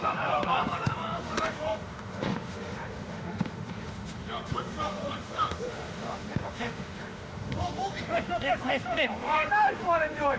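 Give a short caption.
A soccer ball being kicked on a grass pitch.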